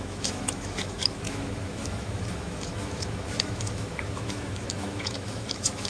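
A person chewing a mouthful of soft dessert close to the microphone, with many small wet mouth clicks scattered through, over a low steady hum.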